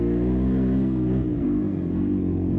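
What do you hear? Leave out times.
Sport ATV single-cylinder four-stroke engine running along a trail, its pitch rising and falling as the throttle opens and closes.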